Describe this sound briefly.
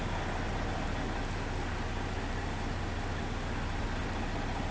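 Heavy rain falling steadily on the road, with a bus's engine idling underneath as a steady low hum.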